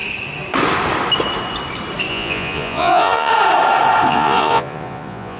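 Badminton doubles play in an echoing sports hall: short squeaks of court shoes on the floor, a sharp shuttlecock hit about half a second in, then a loud shout lasting nearly two seconds as the point is won.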